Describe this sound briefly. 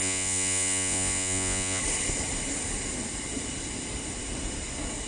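Electric multiple-unit train at a station platform: a steady high whine with hiss over a low rumble, slowly fading.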